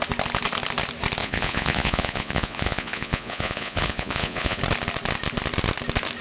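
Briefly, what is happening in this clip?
A long string of firecrackers going off: a dense, unbroken run of rapid sharp pops and crackles, with smoke and sparks climbing the pole as the string burns.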